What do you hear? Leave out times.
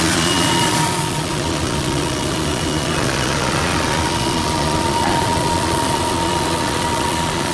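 Powered-up Polar 92X guillotine paper cutter running without cutting: a steady machine hum with constant whining tones.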